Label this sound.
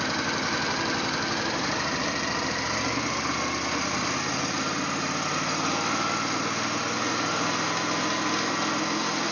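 lawn mower engine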